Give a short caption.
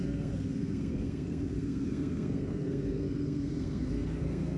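Several Royal Enfield 650 parallel-twin race motorcycles running at low revs as they ride slowly out one after another.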